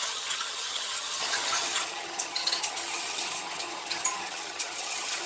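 Star-shaped besan papdi deep-frying in hot oil on a low flame: a steady sizzle with many small crackling pops.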